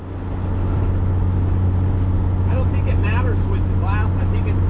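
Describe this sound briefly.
Cabover semi-truck heard from inside the cab while cruising at highway speed: a loud, steady, low engine drone with an even hum.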